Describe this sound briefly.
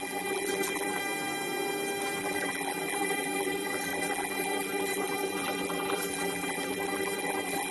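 Steady electrical hum from a powered Sperry AD-300C attitude director indicator and the synchros driving it, with a few faint ticks scattered through as the indicator's sphere is driven round in pitch and roll by a hand-turned synchro.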